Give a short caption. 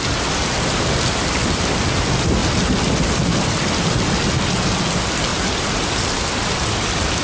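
Heavy rain falling steadily in a thunderstorm, with low rolling thunder.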